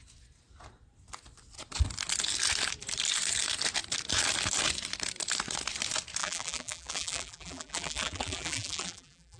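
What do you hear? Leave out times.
Topps Chrome trading-card packs being torn open and their foil wrappers crinkled by hand.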